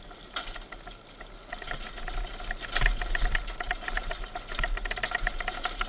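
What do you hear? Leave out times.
Baja Doodlebug minibike coasting downhill on loose gravel with its engine dead and chain removed: the unsuspended frame and parts rattle and clatter over the rocks, with rough tyre noise and low wind rumble.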